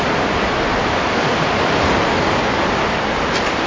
Dabaisha Diving Area, Lüdao Township - On the coast
On the coast, sound of the waves
Zoom H2n MS +XY
Lüdao Township, Taitung County, Taiwan